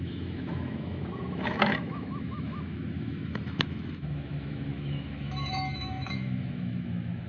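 Handling noise in dry grass stems: a brief loud rustle about one and a half seconds in and a sharp click about two seconds later, over a steady low hum, with a few short high chiming tones.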